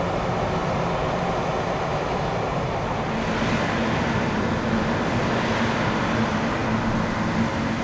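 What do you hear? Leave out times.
Large farm harvest machinery running steadily.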